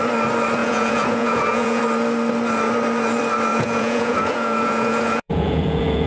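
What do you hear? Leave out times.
Engine and drivetrain of a small plow-equipped utility vehicle running under load with a steady whine, heard from inside the cab while its front blade pushes through deep snow.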